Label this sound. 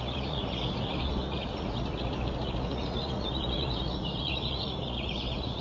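birds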